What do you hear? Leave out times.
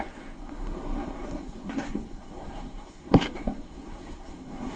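Hands crushing crumbly lumps of dusty powder between the fingers.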